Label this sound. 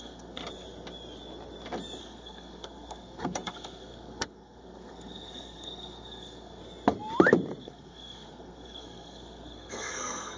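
hammer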